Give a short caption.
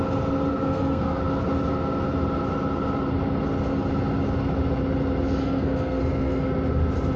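Cabin of a 2007 New Flyer D40LFR diesel city bus on the move: steady engine and drivetrain drone with a held whine over road rumble. There are a few light rattles and knocks.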